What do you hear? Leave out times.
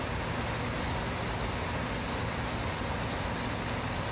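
VT 627 single-car diesel railcar's underfloor diesel engine idling steadily, a constant rumble with a faint steady hum and no change in revs.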